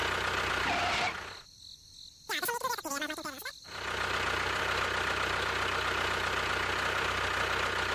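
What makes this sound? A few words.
tractor engine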